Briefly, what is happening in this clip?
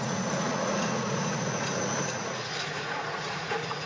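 Vossloh G1700 BB diesel locomotive approaching and passing close by, its engine hum and a high whine growing steadily louder.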